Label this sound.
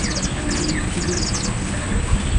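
insect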